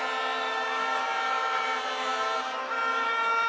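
Several horns blown together by a crowd, holding steady notes that sound as a loud chord.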